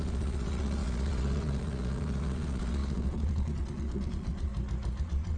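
Engine on a test stand running steadily, then a little faster and more unevenly from about halfway through.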